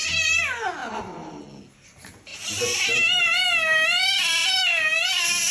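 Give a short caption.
Angry long-haired tabby cat yowling as it is held down.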